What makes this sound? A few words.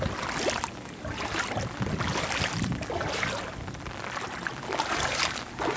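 footsteps in water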